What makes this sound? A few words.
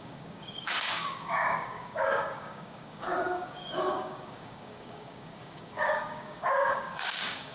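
air rifle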